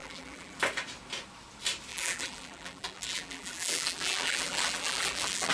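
Protective cover sheet rustling and rubbing as it is pulled off a computer monitor's screen: a few short, faint scrapes at first, then a longer rustle in the last couple of seconds as it slides off.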